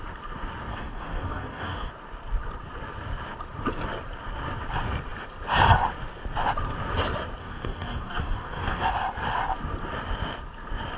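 River water running and lapping around a floating kayak, with wind rumbling on the GoPro microphone and a brief louder burst about five and a half seconds in.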